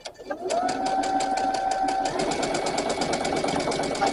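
Sewing machine starting up about half a second in and stitching steadily, a rapid even run of needle strokes over the whine of its motor, which shifts pitch about two seconds in.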